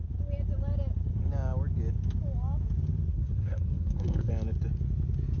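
Side-by-side UTV engine running at a steady, even level, heard from inside the open cab, with voices talking over it.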